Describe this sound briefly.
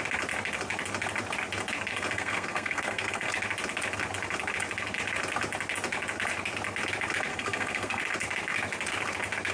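Continuous fast typing on a custom mechanical keyboard: a Jelly Epoch with a polycarbonate plate, lubed Gateron Ink Black v2 linear switches and PBT keycaps, picked up by a camera's built-in mic.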